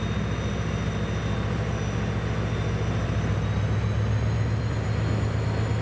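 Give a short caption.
Irish Rail 071 class diesel-electric locomotive.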